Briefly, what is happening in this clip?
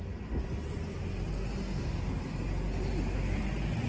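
Road traffic passing close on a city street, with a lorry going by.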